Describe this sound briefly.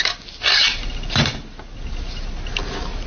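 Handling noise as an M1 bayonet is picked up off the table.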